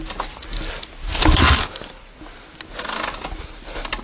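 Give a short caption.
Scattered small clicks and rustling of riding gear and handlebar controls.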